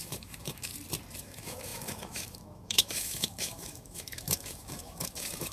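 Hands scraping and digging through gritty soil around sweet potatoes, with irregular crunches and crackles; the loudest crunch comes about three seconds in.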